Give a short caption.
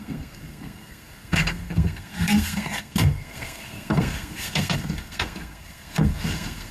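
Clacks and knocks of metal cooking gear being handled on a wooden counter: a cast hot sandwich maker and its small camp stove being lifted, moved and set down.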